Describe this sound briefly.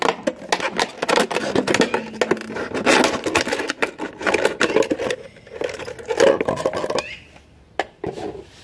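Scissors cutting through thin plastic water bottles: irregular crackling snips and clicks of the plastic, with bottles knocked and handled.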